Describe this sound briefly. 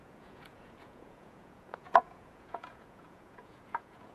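Sharpened wooden stakes knocking against each other as they are gathered up and handled: a handful of sharp, hollow wooden clacks.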